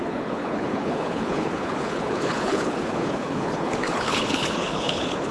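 A clear, stony river running steadily over rocks in the shallows. About three and a half seconds in, a fly reel's click ratchet sounds for about a second.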